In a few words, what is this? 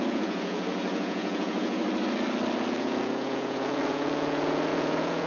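truck engine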